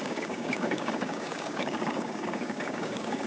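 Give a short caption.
Steady rattling buzz of a small vehicle being ridden over bumpy pavement.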